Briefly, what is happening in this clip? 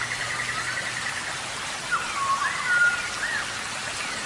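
Birds singing outdoors.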